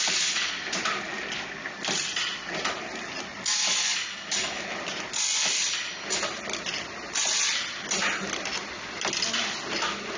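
Stellite band saw blade side-grinding machine running: its two facing grinding wheels grind the sides of the saw teeth, giving a harsh grinding burst about once a second over a steady machine noise, with sharp mechanical clicks in between.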